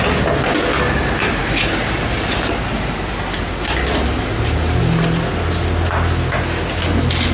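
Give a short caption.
Paper and card stock rustling and crinkling as sheets are unfolded, picked up and sorted by hand.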